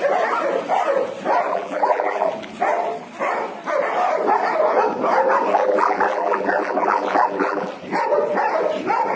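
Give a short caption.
Dogs barking and yipping without a break, several at once, with some whimpering among the barks.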